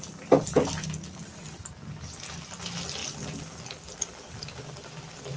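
Breaded vegetable patties shallow-frying in hot oil in a frying pan, sizzling and crackling steadily, with two knocks about half a second in.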